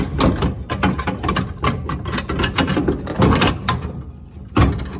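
Steel steering bracket with its sector gear and drag links rattling and clanking against the mower frame as it is wiggled up into place: a fast, irregular run of metal clicks and knocks, easing off near the end, with one hard knock about four and a half seconds in.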